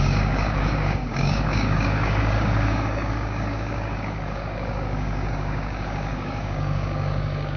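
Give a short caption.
Diesel engine of an ACE 14XW pick-and-carry crane running, its pitch rising and falling as the engine works while the crane moves and raises its boom with a load.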